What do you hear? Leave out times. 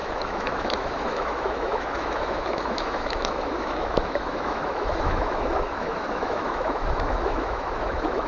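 Shallow river running steadily over a stony bed.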